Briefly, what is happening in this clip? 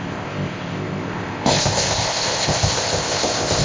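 Insulation blowing machine running with a steady hum and a few knocks.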